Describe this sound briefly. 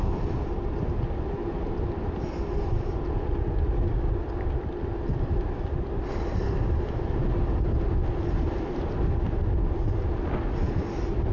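Electric bike cruising steadily on asphalt: wind rumbling on the microphone over tyre noise, with a steady motor hum underneath.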